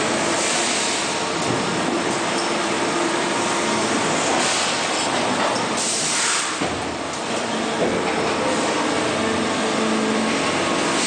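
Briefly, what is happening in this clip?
Automatic plastic lid stacker and the surrounding injection moulding machinery running.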